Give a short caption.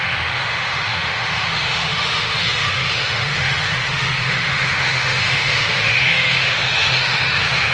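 ATR 72-600 twin turboprop engines (Pratt & Whitney PW127) running as the aircraft taxis on the runway: a steady low propeller hum under a wavering whine-and-hiss.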